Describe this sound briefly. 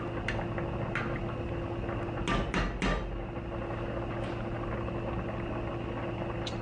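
A metal spatula stirring and scraping through thick sauce in an enamelled pot, clacking against the pot a few times.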